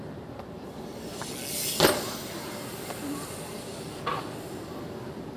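Wheels rolling fast past the camera in a rising rush that ends in a sharp clack about two seconds in; a fainter click comes about two seconds later.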